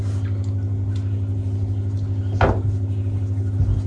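Steady low hum with several overtones, like a running machine or appliance. One short knock comes about two and a half seconds in, with faint rustling.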